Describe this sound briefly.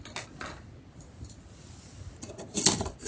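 Tech Deck fingerboard being taken out of its packaging: scattered small clicks and taps.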